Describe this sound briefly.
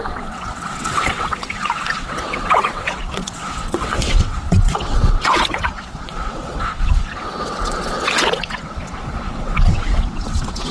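Stand-up paddleboard paddle strokes: the blade dipping and pulling through the water in quick, irregular splashes and drips, with low rumbles in between.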